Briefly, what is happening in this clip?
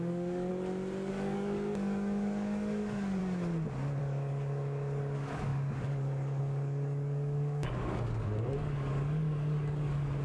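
Lotus Elise S3's 1.6-litre Toyota four-cylinder with a sports exhaust, heard inside the cabin, pulling up through the revs.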